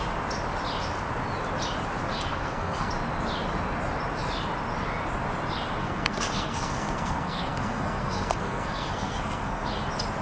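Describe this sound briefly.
Steady outdoor background noise with small birds chirping in short, repeated calls throughout.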